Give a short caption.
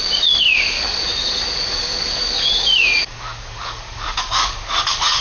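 Birds calling over a steady high whine.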